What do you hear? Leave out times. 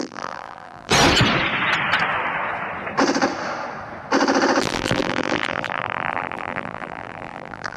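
Simulated gunfire in a staged massacre reenactment.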